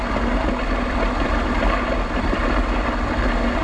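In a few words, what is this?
engine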